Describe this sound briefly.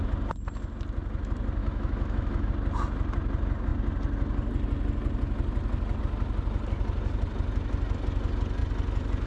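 Tractor engine idling steadily, with a few sharp knocks over it.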